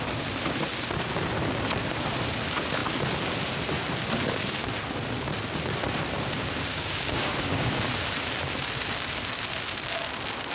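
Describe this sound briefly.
Aerial fireworks display.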